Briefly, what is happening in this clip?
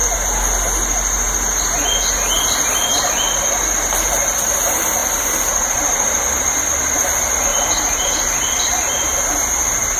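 Diode laser engraver running a burn: a steady high-pitched whine over even fan noise and a low hum.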